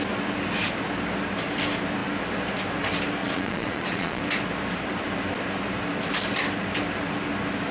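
A few scattered light knocks and scrapes as hands work at a stripped wooden kitchen base cabinet, over a steady low hum.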